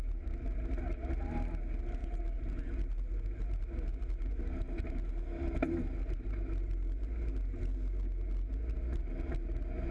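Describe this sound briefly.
Engine of a Polaris RZR side-by-side running hard on a dirt trail, its pitch rising and falling repeatedly as the throttle changes, over a steady low rumble.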